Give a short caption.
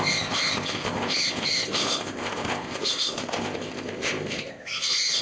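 Domestic pigeons in a wire cage flapping their wings and cooing, with scuffling and sharp knocks throughout and bursts of high chirps.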